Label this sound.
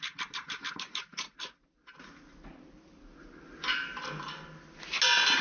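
ratchet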